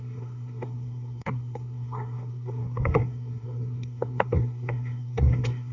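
Steady low hum from an open microphone, with scattered small clicks and taps and a few louder knocks about halfway through and again near the end.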